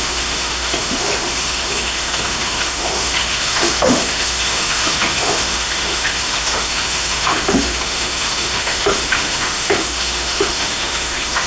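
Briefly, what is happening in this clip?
Okra, sausage and diced tomatoes sizzling steadily in a pot while a wooden spoon stirs them, the spoon knocking lightly against the pot now and then.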